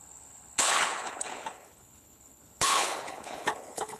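.22 LR pistol shots: two sharp cracks about two seconds apart, each trailing off, with a few faint clicks between them.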